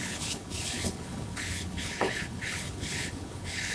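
Watercolour brush stroking back and forth across watercolour paper, faint, about two strokes a second, as a wash of colour is worked into the paper.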